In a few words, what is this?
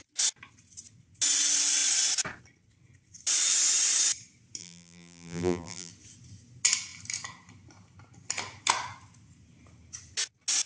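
cordless drill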